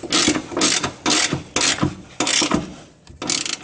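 Hand ratchet clicking in repeated strokes, about two a second, as it tightens the bolts of a driveshaft carrier bearing.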